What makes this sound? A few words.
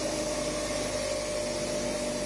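bench grinder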